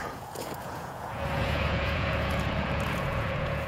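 Steady outdoor background noise that grows louder about one and a half seconds in, with a faint steady hum, and stops suddenly at the end.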